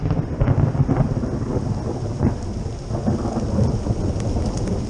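Heavy rain pouring down during a thunderstorm, with a continuous low rumble of thunder.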